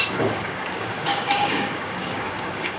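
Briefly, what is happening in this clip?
Eating sounds: chopsticks clicking against ceramic plates.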